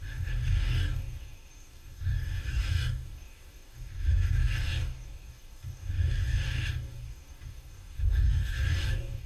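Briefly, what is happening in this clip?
Hand file drawn across a small leaded-steel keeper held in a bench vise.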